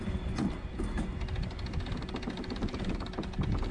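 Sailboat cockpit winch being worked: a sharp clack about half a second in, then a quick, even run of ratchet clicks as the sheet is trimmed, over steady wind and water noise.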